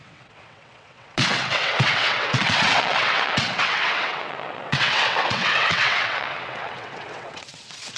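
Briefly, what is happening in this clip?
Shotguns fired at flying ducks.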